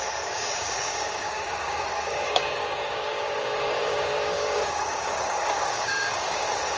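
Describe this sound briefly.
Radio-controlled hydraulic excavator's electric pump and motors whining steadily.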